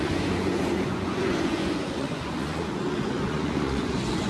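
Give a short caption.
Road traffic passing close by, cars and trucks running.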